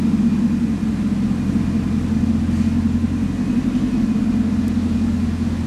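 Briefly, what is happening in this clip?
Bugatti Chiron Super Sport 300+'s quad-turbo W16 engine being started.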